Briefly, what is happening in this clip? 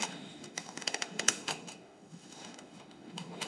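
Fillet knife cutting a striped perch into fillets: irregular short crunching strokes as the blade works through skin and flesh, with a few sharper clicks.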